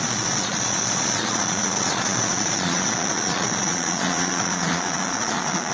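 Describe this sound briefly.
Insects, likely crickets, trilling steadily in a high pitch.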